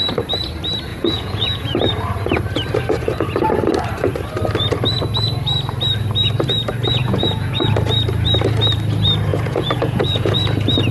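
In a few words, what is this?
duckling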